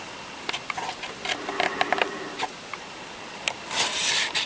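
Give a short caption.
Scattered light clicks, taps and short rustles of a camera being handled and someone shifting about in a small enclosed space.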